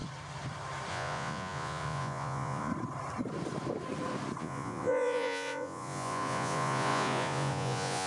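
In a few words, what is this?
diesel train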